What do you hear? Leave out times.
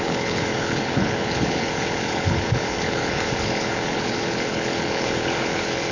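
Bacon and bratwurst sizzling on a Blackstone 22-inch griddle: a steady frying hiss.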